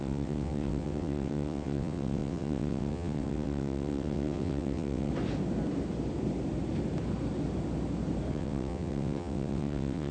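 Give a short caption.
Steady jet airliner cabin noise at a window seat: the low, even rumble of the engines and airflow while the plane is on its descent.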